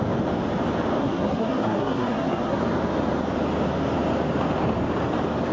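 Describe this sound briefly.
Steady road noise inside a moving vehicle: tyre and wind rush with a low, even engine hum.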